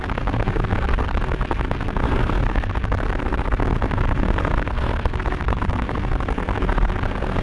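Steady, loud electrical buzz from a helmet camera's microphone, a fault in the mic that masks everything else.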